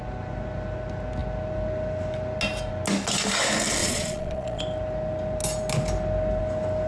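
Hot gold bar knocked out of an iron ingot mold and dropped into a stainless steel bowl of water to quench: a few light clinks, a sharp metallic clank, then about a second of splashing. More light clinks follow as the bar is handled in the bowl, over a faint steady hum.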